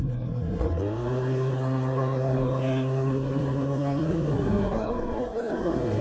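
Snowmobile engine running; its revs rise sharply about a second in, then hold steady and creep slowly higher as the machine is throttled up.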